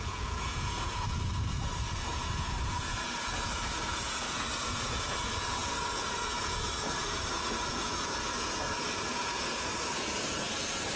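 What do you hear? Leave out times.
Steam locomotive moving slowly alongside a station platform with a steady, loud hiss of steam.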